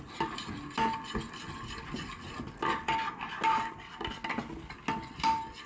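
A spoon stirring a thick spice marinade in a glass dish, with irregular clinks of the spoon against the glass, each leaving a short ring.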